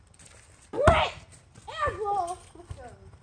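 A loud excited shout from a boy about half a second in, then more excited voices. Under them are a few dull thuds of a basketball bouncing on hard ground.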